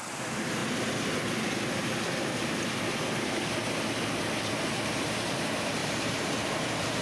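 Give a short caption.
1991 New Holland TR86 combine harvesting standing corn, heard from inside the cab: a dense, steady running noise from the engine, threshing gear and stalks feeding into the corn head.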